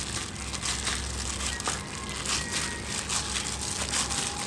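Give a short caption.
Hands in thin disposable plastic gloves kneading mashed steamed purple yam dough in a plastic bowl.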